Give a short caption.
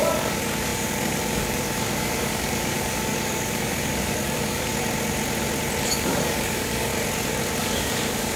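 A machine runs with a steady hum throughout.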